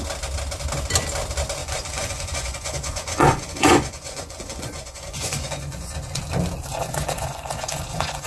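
Two sharp metal knocks about half a second apart, a few seconds in, over faint background noise: a stainless mesh strainer striking the pot as blanched chili pepper leaves are lifted out of the hot water.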